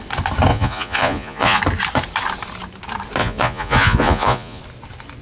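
Irregular light clicks and knocks of a Leopard brushless motor's aluminium can against an RC truck's motor mount as it is lined up on the mount's peg and seated, stopping about four and a half seconds in.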